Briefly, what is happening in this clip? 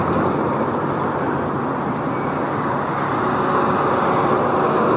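Narrow-body jet airliner passing.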